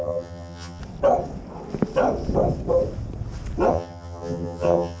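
Loose dog barking repeatedly: a string of short, sharp barks, about ten of them, over a low rumble.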